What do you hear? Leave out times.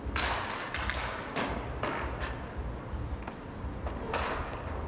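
Roller hockey play heard up close: inline skate wheels rolling on the rink floor under a run of sharp knocks and thuds from sticks and puck.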